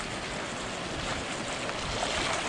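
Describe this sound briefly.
Steady rushing noise of a mountain bike being ridden.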